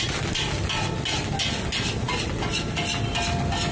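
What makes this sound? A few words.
wok spatula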